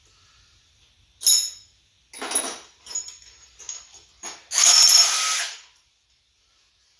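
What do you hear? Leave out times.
Air impact wrench run in repeated short bursts.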